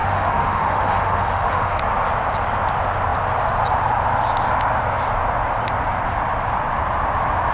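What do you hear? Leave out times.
Steady rushing outdoor background noise, with scattered faint clicks and taps.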